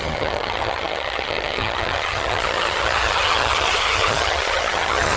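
A small river flowing steadily over stones, an even rushing of water, with a few soft thumps.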